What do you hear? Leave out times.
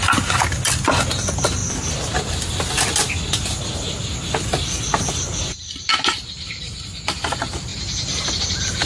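Irregular light knocks and taps of bamboo and sticks being handled and fitted into a wall, over a steady high drone of forest insects.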